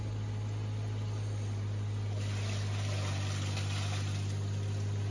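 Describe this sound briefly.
Mini digger's diesel engine running steadily with its hydraulics working the bucket as it digs sludge out of a pit.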